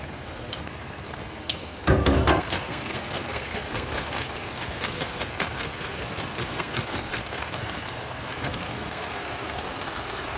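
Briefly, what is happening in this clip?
Food sizzling in a hot pan while it is stirred.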